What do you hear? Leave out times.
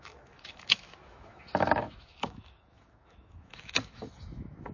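Knife cutting and scraping raw meat off a beef leg bone on a wooden board: scattered sharp clicks and taps of the blade and bone.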